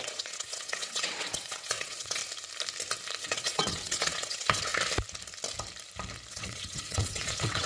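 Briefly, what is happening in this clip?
Diced ham sizzling in hot rapeseed oil in a stainless steel pot, with many small pops.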